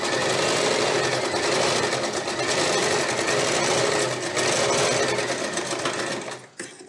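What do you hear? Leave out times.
A Wonder Stitch electric sewing machine stitches a blouse side seam.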